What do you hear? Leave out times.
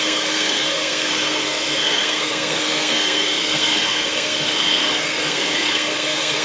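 Electric mixer running steadily, beating heavy cream and sweetened condensed milk to stiff peaks for an ice cream base. It makes an even motor whine with a steady low hum and no breaks.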